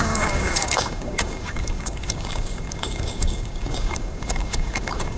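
Baitcasting fishing reel and rod handled while a topwater stickbait is retrieved: a short whir at the start, then irregular sharp clicks and ticks about twice a second, the loudest about a second in.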